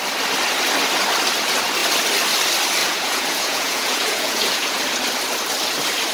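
Heavy rain falling steadily onto a wet concrete yard, with a stream of water from a roof spout splashing down. It makes an even, unbroken hiss.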